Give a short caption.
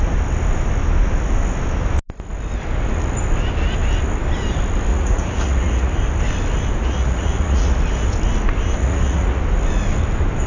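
Steady high-pitched insect drone over the trail camera microphone's hiss and low rumble.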